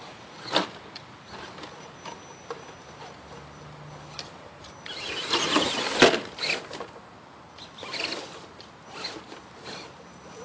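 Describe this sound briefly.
Axial SCX10 RC rock crawler's electric motor and gears whirring in short bursts of throttle as it climbs over a log and rocks, with a few sharp knocks along the way.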